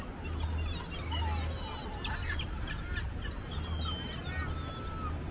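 A flock of gulls calling, many short overlapping cries, busiest about one and a half to two and a half seconds in, over a steady low rumble.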